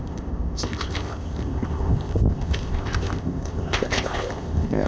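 Wind rumbling on the microphone over shallow water at the shore, with several short splashes and clicks as a small stingray is unhooked with pliers and splashes free in the shallows.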